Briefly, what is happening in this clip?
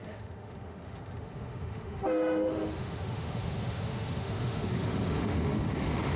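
A passenger train passing.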